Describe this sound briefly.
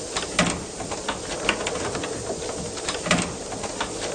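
Scattered clicks and clunks at a wooden door.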